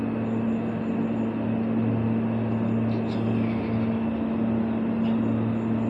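A steady low hum over an even background noise, holding one level throughout, with the lower note swelling and fading every second or so.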